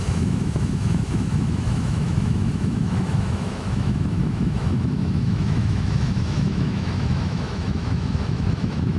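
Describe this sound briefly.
Freight train at a station, with a steady low rumble throughout.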